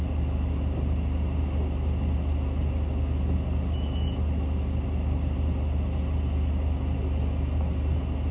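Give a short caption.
Nissan Diesel PKG-RA274KAN city bus's diesel engine running steadily, heard from inside the cabin as a constant low drone. A few short high chirps are heard.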